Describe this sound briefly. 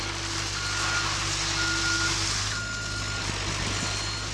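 Cat 303.5 mini excavator's diesel engine running steadily while its travel alarm beeps over and over as the machine tracks and turns; bursts of hiss rise and fall with the work.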